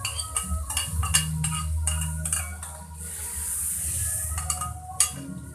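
Blended chili paste sizzling in hot oil in a wok as it is squeezed in from a plastic bag, with many light clicks and taps against the pan. A steady hissing sizzle swells about halfway through, and there is one sharp knock near the end.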